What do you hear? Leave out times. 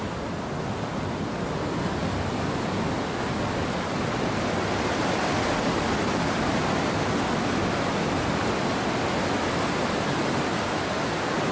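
Ocean surf breaking and washing up the shore, a steady rush of white water with no separate crashes standing out.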